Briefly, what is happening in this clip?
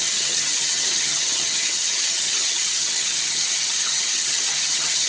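Shower running: a steady hiss of spraying water.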